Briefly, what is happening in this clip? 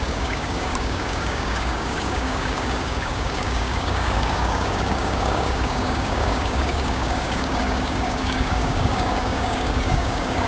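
Steady outdoor background noise: an even rushing hiss over a low rumble, with a few faint short chirps.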